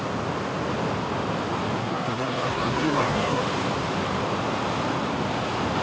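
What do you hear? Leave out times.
Heavy ocean surf breaking against and washing over a sandstone rock shelf: a continuous rush of whitewater.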